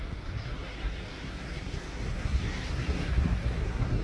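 Street traffic, motorbikes and cars passing, with wind buffeting the microphone in a heavy low rumble. The traffic noise swells a little about halfway through.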